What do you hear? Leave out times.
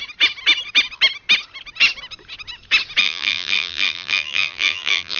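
Recorded black-necked stilt calls.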